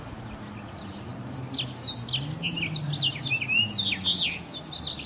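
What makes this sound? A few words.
house finch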